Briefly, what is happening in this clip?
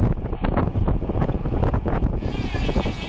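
Wind rushing over the microphone and tyre and road noise from a road bike riding fast.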